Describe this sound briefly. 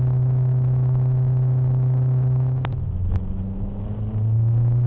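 Motorcycle engine at a steady cruising drone.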